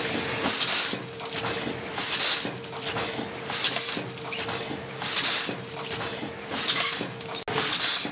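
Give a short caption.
Automatic pouch filling and sealing machine running.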